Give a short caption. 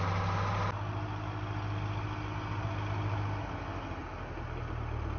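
A vehicle engine idling with a steady low rumble.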